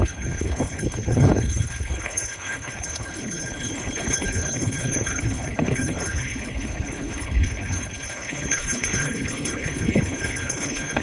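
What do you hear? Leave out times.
Mountain bike rolling fast over a dirt trail: tyres on loose dirt and the bike rattling and jingling over bumps.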